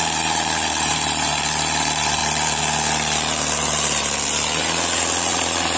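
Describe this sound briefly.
Mahindra Arjun tractor's diesel engine running steadily under load, hauling a heavily loaded sugarcane trailer through the field; its pitch shifts a few times.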